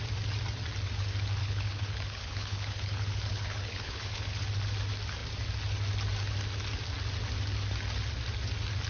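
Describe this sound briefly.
Steady rain falling, an even hiss with scattered drop ticks, over a steady low rumble.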